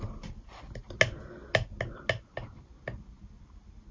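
A metal table knife mixing frosting on a ceramic plate: faint, irregular sharp clicks as the blade taps and scrapes against the plate.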